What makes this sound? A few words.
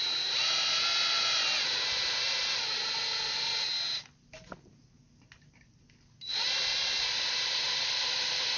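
power drill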